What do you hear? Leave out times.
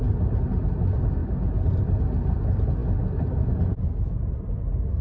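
Steady low road and engine rumble of a car driving along a highway, heard from inside the cabin.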